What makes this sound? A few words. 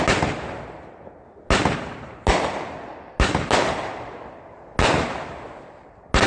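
firework cake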